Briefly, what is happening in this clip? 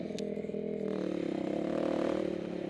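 Off-road motorcycle engine ridden along a rough dirt trail, its pitch rising and falling over and over as the throttle opens and closes, with occasional knocks from the bike over the bumps.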